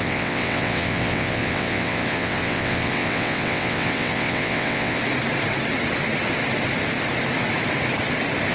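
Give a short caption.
Partly frozen waterfall, its water pouring down between ice and snow-covered rocks: a steady, even rushing.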